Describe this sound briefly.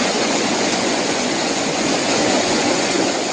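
Rocky stream rushing over rocks: a steady, loud rush of white water, briefly dipping a few times.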